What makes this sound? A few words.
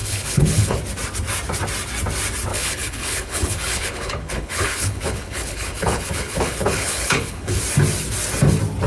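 scrubbing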